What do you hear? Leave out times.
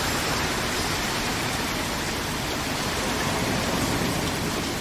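Heavy rain falling steadily, swelling louder and easing a few times.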